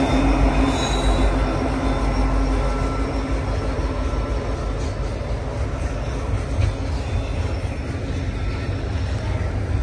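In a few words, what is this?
freight train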